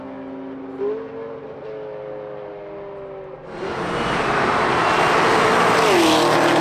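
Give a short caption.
High-revving sports cars passing at speed on a race-track straight, two loud pass-bys. Each engine note rises as the car approaches and falls in pitch as it goes by.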